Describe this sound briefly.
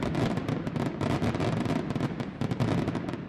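Aerial fireworks display.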